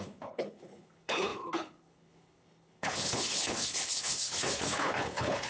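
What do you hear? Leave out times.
Washing up at a stainless-steel kitchen sink: a few knocks of dishes.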